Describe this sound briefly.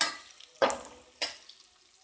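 A spoon scraping and knocking against a steel pot as chopped onions are stirred in hot oil to fry, with a light sizzle.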